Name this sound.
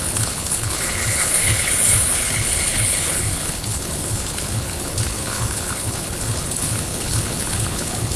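rain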